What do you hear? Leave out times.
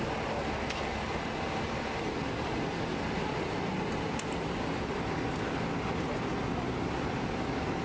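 Diesel engines of fire trucks running at idle, a steady loud rumble.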